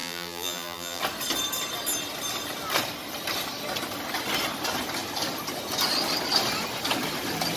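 Small steel kiddie roller coaster train rolling along its track, a steady wheel rumble with occasional sharp clacks, a little louder in the second half as the cars pass close by.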